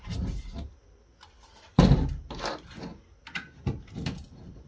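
Knocks and clunks as the case of a Cisco ASA 5505 firewall is handled, turned over and set down on a table, the loudest about one and a half seconds in, with small clicks of a screwdriver working at its screws.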